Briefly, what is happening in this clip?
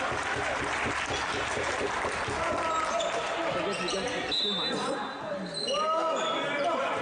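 Handball game on an indoor sports-hall court: the ball bouncing on the floor repeatedly, shoes squeaking in short chirps, and players calling out, all echoing in the large hall.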